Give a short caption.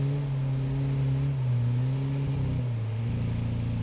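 Off-road 4x4 engine working under load as the truck ploughs through deep muddy water.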